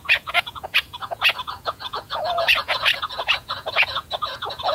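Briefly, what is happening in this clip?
Chukar partridge calling.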